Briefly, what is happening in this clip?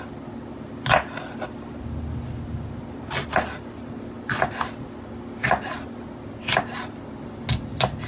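Chef's knife slicing jalapeño peppers on a wooden cutting board.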